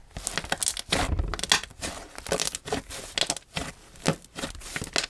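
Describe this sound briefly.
Slime being kneaded, folded and squeezed by hand: a dense, irregular run of sticky pops and crackles.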